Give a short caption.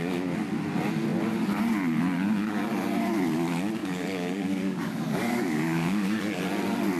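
Several motocross bikes racing on the circuit, their engines revving up and down and overlapping, the pitch rising and falling continually as riders accelerate, shift and pass.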